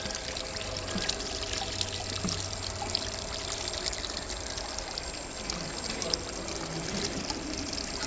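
Screw press dewatering: pressed-out water trickles and drips from the screen drum into a collecting pan, over a low steady hum from the press.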